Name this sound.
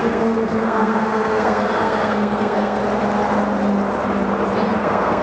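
engine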